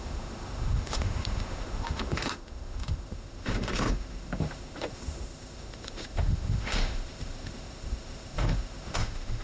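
An interior door being opened by its brass knob, with sharp latch clicks and knocks scattered through, over low thumps of walking and handling.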